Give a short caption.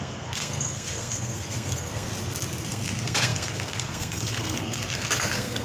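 Stick (arc) welding on a steel gate frame: the arc crackles and sputters steadily over a low hum, with a few sharper cracks.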